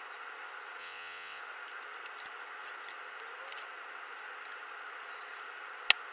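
Small taps and scrapes of a potter handling clay and a wheel bat, then one sharp knock about six seconds in as a square bat is set down onto the wet wheel head. A steady hiss runs underneath.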